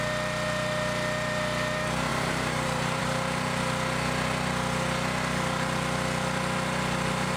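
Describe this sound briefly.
Small gas engine running steadily, driving the towable backhoe's hydraulic pump, with a constant hum and a faint steady whine; the pitch shifts slightly a few times.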